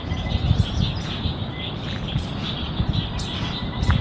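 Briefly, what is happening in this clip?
Many small birds chirping and twittering in quick, short notes over a faint steady hiss, with a thin steady tone underneath.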